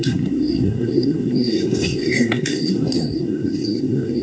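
A cricket chirping steadily, about two short chirps a second, over a low steady rumble of wind on the microphone, with a few faint clicks.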